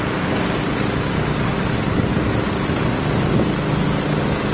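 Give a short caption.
A river in flood rushing past, a steady noise of fast, high water.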